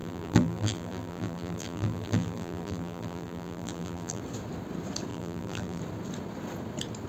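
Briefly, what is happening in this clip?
A person eating rice and chicken curry by hand: soft chewing and mouth sounds, with scattered light clicks of fingers working the food on a steel plate.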